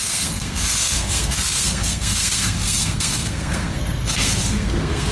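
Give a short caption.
Long-handled broom sweeping a tiled paving floor.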